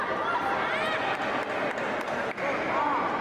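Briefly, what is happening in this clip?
Many voices shouting and calling out in a large hall, with a few sharp thuds as pencak silat fighters strike and throw each other onto the mat.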